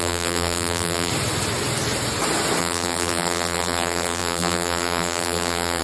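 Heavy rain pouring down on a paved street and pavement: a steady, even hiss of falling water.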